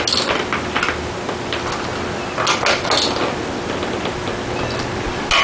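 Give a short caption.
Hand ratchet clicking in short bursts, a few clicks at a time with pauses between, as a bolt on the thermostat housing is tightened down.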